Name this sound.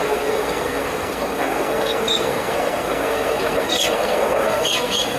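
bird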